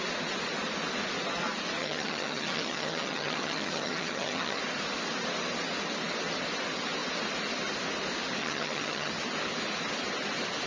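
Heavy tropical downpour falling on a waterlogged street: a steady, even hiss of rain.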